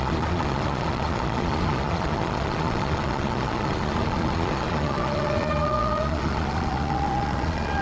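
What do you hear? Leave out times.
Roadtec RP-190E asphalt paver's Cummins diesel engine running steadily.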